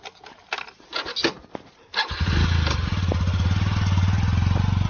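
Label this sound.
motorcycle engine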